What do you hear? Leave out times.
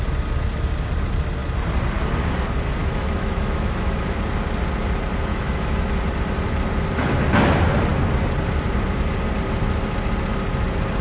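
Steady low rumble and hum of the passing container ship Maersk Edinburgh, with a few faint steady tones from its machinery.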